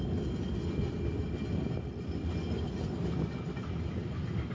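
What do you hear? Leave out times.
Steam-hauled train cars running along the track, a steady rumble and clatter of wheels on rail, heard aboard an open passenger car.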